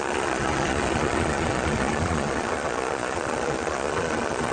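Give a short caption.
Tractor-driven Casotti airblast orchard sprayer with an oscillating spray head running steadily, its engine, fan and pump blowing spray.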